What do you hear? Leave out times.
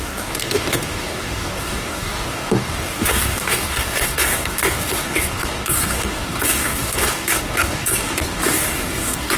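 A spoon clinking and scraping against a stainless steel bowl while stirring yogurt into granola.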